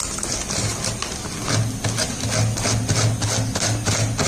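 Short scratchy rasps of fine sandpaper pulled along the rim of a melamine plate, cutting away the edge of a thin decoupage paper napkin, about two to three strokes a second and quickening after the first couple of seconds.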